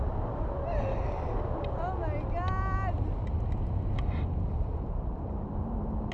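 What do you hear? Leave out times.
Steady rush of wind buffeting the microphone of a hang glider in flight, with voices running through it and a few short rising cries.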